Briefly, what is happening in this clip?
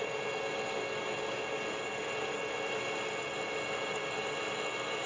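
Manual lathe running while a thinned-web pilot drill in the tailstock drills the tapping hole through the centre of spinning bar stock: a steady hum and whine of the machine's drive with the hiss of cutting.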